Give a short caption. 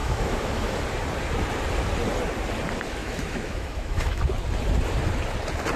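Small waves breaking and washing up a shallow sandy shore, a steady surf hiss, with wind buffeting the microphone. A few sharp clicks come late on.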